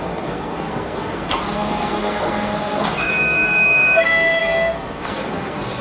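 Toronto TTC streetcar heard from on board: a steady rumble, a rushing hiss about one and a half seconds in, then for about two seconds a few steady electric tones that step to new pitches partway.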